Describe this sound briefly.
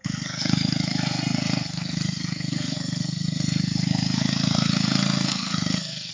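Small motorcycle engine running under load as the bike hauls baskets of oil palm fruit through mud.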